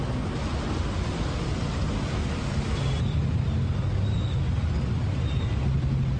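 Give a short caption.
Heavy rain pouring down with road traffic passing: a steady hiss over a low engine rumble.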